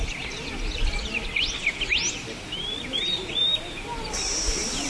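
Small birds chirping in open countryside: a few quick rising whistles about two seconds in, then a run of short arching chirps. A steady high-pitched buzz sets in suddenly near the end.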